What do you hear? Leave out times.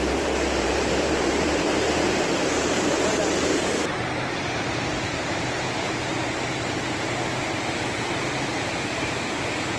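Muddy floodwater rushing down a river channel in a steady rush.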